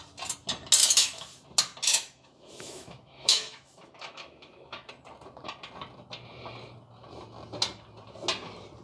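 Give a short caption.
Irregular metallic clinks, taps and rattles of steel pickup-bed sheet-metal parts and bolts being handled while the front bed rail is bolted to the header panel.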